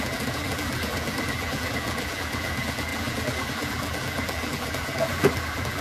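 Wood lathe running with a steady hum and a thin constant whine, with one sharp click about five seconds in.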